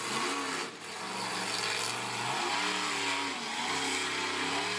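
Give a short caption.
Monster truck engine revving hard over and over, its pitch climbing and falling with each blip of the throttle.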